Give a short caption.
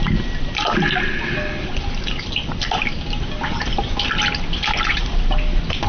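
Water dripping and splashing as soaked pieces of dried grass carp are handled and rinsed in a bamboo basket, with scattered small knocks.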